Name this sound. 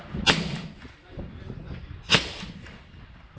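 rifle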